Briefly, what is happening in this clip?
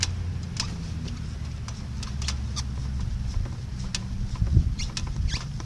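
Coil-sprung front-wheel suspension of a paraglider trike compressed under a foot, with short irregular squeaks and clicks from the spring and fork pivots as it is loaded and rocked.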